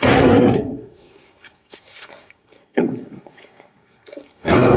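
Citroen Relay van rear doors being swung shut: two loud heavy thuds about four and a half seconds apart, with a lighter knock between them.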